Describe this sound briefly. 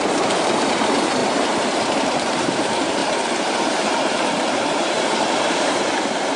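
Inland motor cargo barge passing close by on the canal: a steady rushing rumble of its engine and the water it pushes along its hull, swelling slightly as it draws level.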